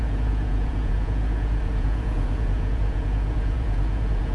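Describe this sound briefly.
Steady low rumble of an idling diesel truck engine heard from inside the cab.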